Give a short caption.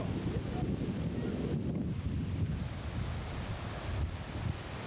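Surf crashing and churning over a rocky shore, heavily mixed with wind buffeting the camcorder microphone as a low rumble.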